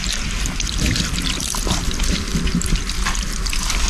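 Water poured from a plastic bottle into a metal wok, trickling and splashing with many small drips as hands rinse the rat meat in it.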